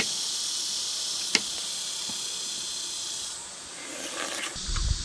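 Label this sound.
knife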